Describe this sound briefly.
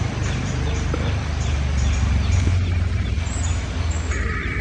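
Jungle ambience: a steady low rumble of wind or handling on the microphone.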